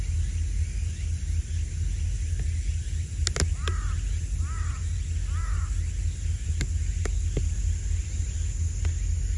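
Three short, arched bird calls about a second apart, crow-like caws, over a steady low rumble. A few sharp clicks come just before and after the calls.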